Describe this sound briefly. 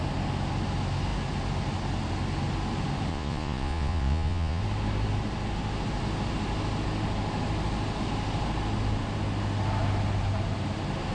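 Cessna 172's piston engine and propeller running steadily in flight, a constant loud drone whose low note shifts slightly a few times.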